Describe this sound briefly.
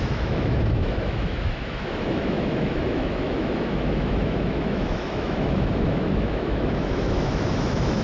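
Sea surf washing onto a sandy beach, with wind buffeting the microphone as a steady low rumble.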